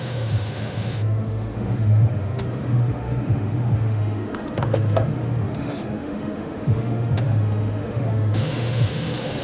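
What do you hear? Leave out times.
Air compressor for an airbrush running with a steady low hum and hiss, the hum swelling and dipping.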